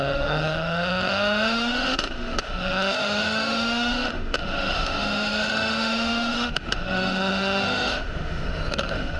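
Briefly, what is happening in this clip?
Subaru Impreza WRX STI's turbocharged flat-four through an HKS Carbon exhaust, heard right at the tailpipe, pulling hard with its note rising through the gears and brief breaks at the shifts. After a lift off the throttle, a quick run of sharp pops and crackles comes from the exhaust on the overrun.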